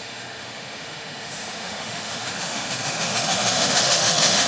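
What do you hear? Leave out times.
Freight train's tank cars and hopper cars rolling past on steel rails, wheels clicking over the track.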